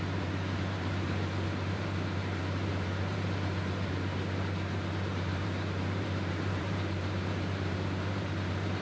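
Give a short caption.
Truck-mounted borewell drilling rig running while drilling, its diesel engine and ELGi air compressor giving a loud, steady low drone with an even rushing noise over it.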